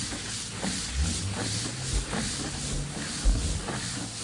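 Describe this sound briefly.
Cardboard shipping box being cut open with a knife: the blade scraping along packing tape and cardboard.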